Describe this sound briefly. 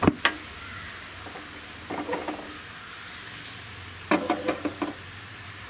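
Jaggery syrup, boiled down and ready, bubbling and hissing steadily in a steel saucepan.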